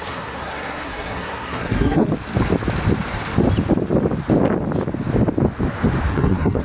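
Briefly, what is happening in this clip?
Wind buffeting the camera microphone.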